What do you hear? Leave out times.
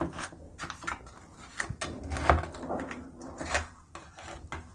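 Knife cutting a baked cake in an aluminium foil tray.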